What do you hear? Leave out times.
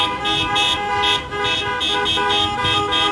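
Many car horns honking in protest from a slow column of cars, short blasts and longer held tones overlapping into a continuous din, with car engines underneath.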